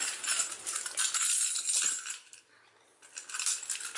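Metal clinking and jingling as handbags are handled: quick runs of rattling clicks for about two seconds, a short pause, then more near the end.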